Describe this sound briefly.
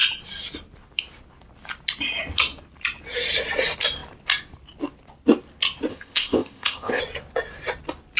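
A person chewing a mouthful of rice and fish close to a clip-on microphone.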